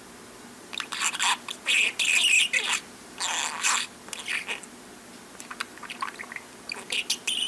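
Budgerigar chattering in quick bursts of warbling chirps and squawks, with a short pause about four and a half seconds in. The owner hears it as mimicked speech and captions it as 'answers you'll have… you'll get to see'.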